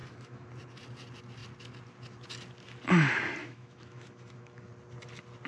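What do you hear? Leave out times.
A man breathing hard with excitement.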